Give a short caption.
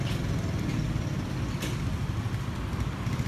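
Steady rumble of street traffic, with a few faint clicks.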